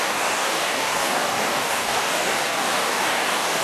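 Whitewater of a large, steep river rapid rushing steadily, a dense unbroken wash of water noise.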